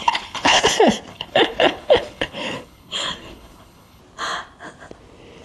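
A woman laughing: breathy puffs, then a run of sharp laughs that fall in pitch about half a second in, trailing off into softer breaths.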